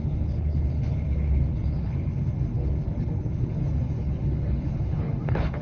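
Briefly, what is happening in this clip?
Steady low rumble of a passenger train running, heard from inside the carriage as it moves away from a station stop.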